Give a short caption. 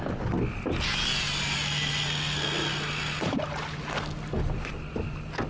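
A baited rod is cast.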